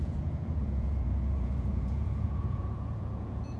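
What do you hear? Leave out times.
Inside an Alexander ALX400 double-decker bus on the move.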